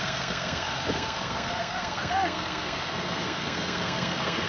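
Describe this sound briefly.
John Deere 5310 tractor's three-cylinder diesel engine running steadily under load, driving an 8-foot rotavator that churns the soil.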